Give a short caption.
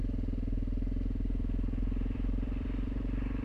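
Motorcycle engine running steadily at an even cruising speed, a constant drone over a low rumble.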